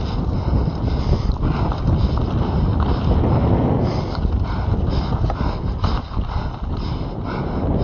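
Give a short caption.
Mountain bike descending a dirt trail at speed: tyres rumbling over the dirt and the bike rattling over bumps, with wind buffeting the camera microphone.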